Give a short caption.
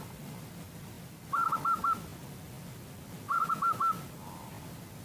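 Female zebra dove (perkutut) calling.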